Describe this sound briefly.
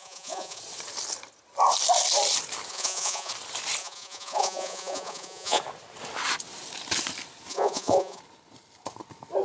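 A dog barking at intervals.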